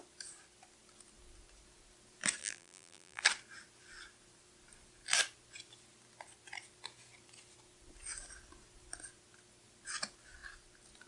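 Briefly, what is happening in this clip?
Washi tape being unrolled, torn and pressed onto planner paper: scattered short crackles, taps and soft paper rustles.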